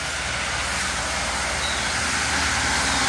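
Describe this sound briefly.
A road vehicle passing on a nearby road.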